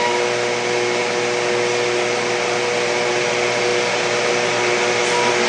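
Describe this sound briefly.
Steady machine hum with several held tones and a hiss.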